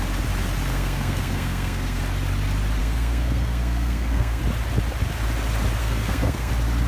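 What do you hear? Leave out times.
Floodwater rushing and splashing as a bus ploughs through a deeply flooded road, churning up a bow wave along its side.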